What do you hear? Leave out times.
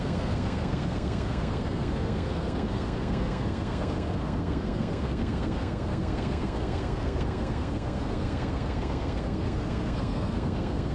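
Steady wind and road noise of a 2023 Dodge Challenger widebody cruising at highway speed.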